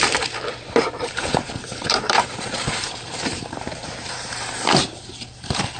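Fabric tackle hip pack being handled and turned over: rustling of the bag material, with a few sharp clicks, two in quick succession about two seconds in and another about four and a half seconds in.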